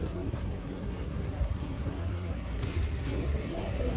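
Busy city street ambience: a steady low rumble of road traffic, with the chatter of passers-by, a little louder near the end.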